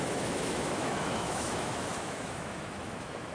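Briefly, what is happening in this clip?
Surf breaking and washing over a pebble beach, a continuous rush of water that swells and eases with each set of waves.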